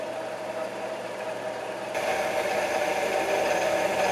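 DMM 1 kW AC servo motor driving the milling machine's spindle through a belt and pulley, running with a steady hum. About one and a half seconds in it gets suddenly louder as its speed is raised toward 5,000 RPM.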